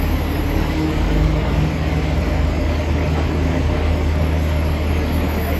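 Steady low rumble of an idling engine, with a faint hum above it.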